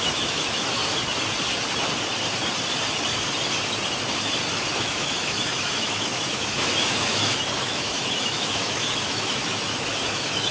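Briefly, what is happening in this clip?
Plasser & Theurer PM 1000 URM track formation rehabilitation machine running, giving a steady high-pitched mechanical noise.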